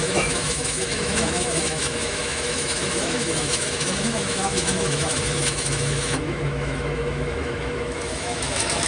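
Electric arc welding on steel axle parts: a steady crackle and sputter of the arc over a constant hum. The crackle thins out for about two seconds near the end.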